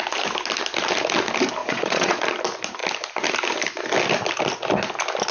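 Plastic candy wrapper of Charms Blow Pops crinkling and crackling as it is handled close to a lapel microphone.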